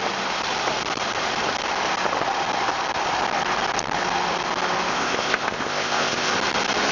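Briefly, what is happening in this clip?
2007 Porsche Cayman S's 3.4-litre flat-six driven hard on track, its note rising as it pulls through the gears and falling as it lifts for corners. Heard from inside the cabin under dense crackling road and wind noise.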